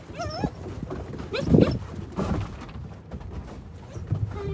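Gerberian Shepsky (German shepherd–husky mix) puppies whining and yipping as they play, with three short high-pitched calls, the loudest a little under two seconds in.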